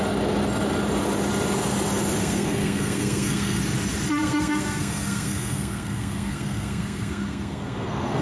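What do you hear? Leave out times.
Rear-loader garbage truck diesel engines running steadily.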